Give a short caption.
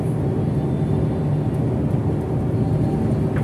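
Hino RK8 bus's six-cylinder turbo-diesel engine running at cruise with tyre and road noise, heard from inside the bus.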